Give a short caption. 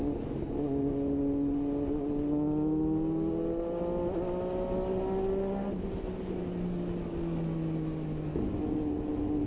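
Motorcycle engine on the move, its pitch rising and falling with the throttle and jumping in steps at gear changes.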